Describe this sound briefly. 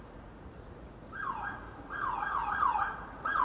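Emergency vehicle siren in a fast yelp.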